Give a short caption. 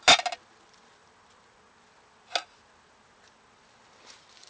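Old china plates being handled among debris: a few sharp ceramic clinks.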